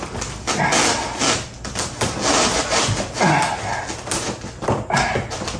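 Scissors working at a tough plastic packing strap around a cardboard carton, in several short scraping, rustling bursts with a few clicks, the strap not cutting easily. Two brief grunts of effort in the middle and near the end.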